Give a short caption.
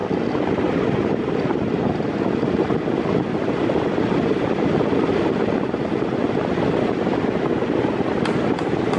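Steady rush of air from a 6-blade, 40 cm, 140 W Mondial electric fan running on its lowest speed setting, blowing against the microphone.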